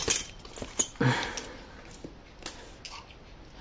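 Scattered light clicks, knocks and rustles of hands handling a small home-built power-supply case, the strongest about a second in.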